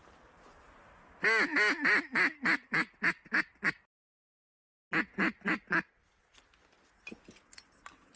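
Duck call blown in a hen-mallard quacking sequence: a run of about nine loud quacks that fade as they go, a sudden dead-silent gap of about a second, then four more quacks.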